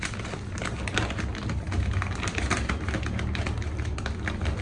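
Stiff sego gele fabric crinkling and rustling in irregular crisp clicks as hands press and arrange its pleats.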